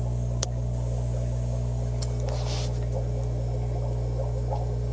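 Steady low electrical hum of aquarium equipment running in a fish room, with one sharp click about half a second in.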